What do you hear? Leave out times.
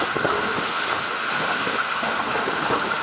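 Water rushing and splashing along the hull of a Pacer sailing dinghy as it beats through choppy waves, a steady hiss.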